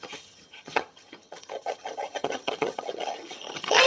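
Wax crayon scribbling on a paper worksheet and paper being handled: a run of small scratches and taps on the table, with one sharper tap about a second in.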